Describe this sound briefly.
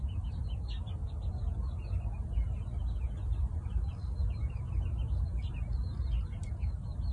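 Small birds chirping and twittering in quick, high runs over a steady low rumble.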